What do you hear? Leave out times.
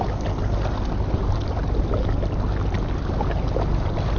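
Steady wind on the microphone and water lapping against the stone edge of a jetty, a constant low rumbling hiss.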